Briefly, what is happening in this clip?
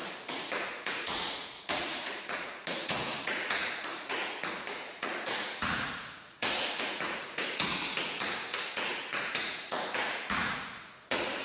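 Tap shoes' metal taps striking a dance-studio floor in fast, continuous rhythmic combinations of crisp clicks and heavier heel drops, with a few brief pauses.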